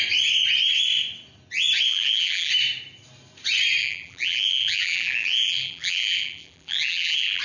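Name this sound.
cockatiel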